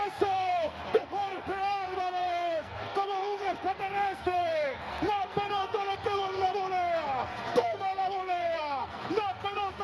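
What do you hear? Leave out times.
A Spanish-language football commentator's goal call.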